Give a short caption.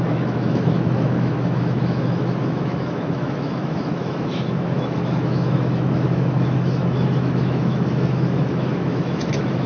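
Steady road and engine noise of a car driving along a highway, heard from inside the cabin: a constant low hum with tyre and wind noise above it.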